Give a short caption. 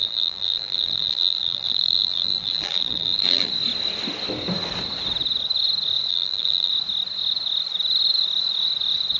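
Crickets chirping in a steady, high-pitched chorus across a dry grass field.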